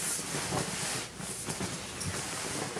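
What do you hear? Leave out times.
Sleeping bag being stuffed into the bottom of a backpack: continuous fabric rustling and swishing in quick, irregular pushes as it is packed down tight.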